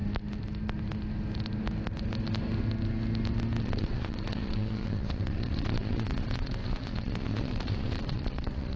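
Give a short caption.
Snowmobile engine running at a steady pace while riding, with many sharp clicks over its hum.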